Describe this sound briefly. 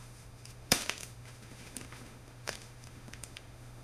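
Hands crushing and crumbling blocks of dyed chalk: irregular crisp snaps and crackles of chunks breaking, with the soft hiss of loose powder, over a faint steady low hum.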